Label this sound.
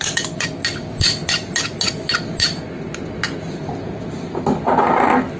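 spoon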